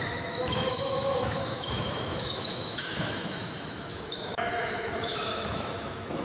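Basketball game in a large gym: the ball bouncing on the hardwood, sneakers squeaking in short high chirps, and players calling out, all echoing in the hall.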